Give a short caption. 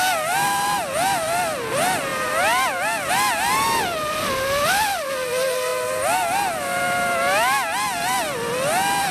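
Quadcopter drone's electric motors whining, the pitch rising and falling constantly with throttle changes.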